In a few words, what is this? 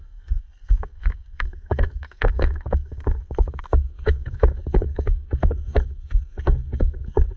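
footsteps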